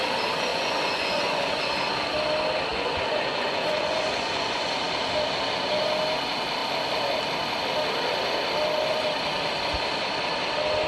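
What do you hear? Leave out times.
Radio-controlled model construction machines at work.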